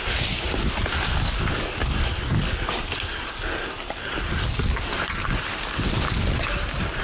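Scott Genius 750 mountain bike riding down a dry, rocky dirt trail: tyres rumbling over the ground, with irregular low thumps and sharp clicks and clatters from stones and the bike rattling over bumps.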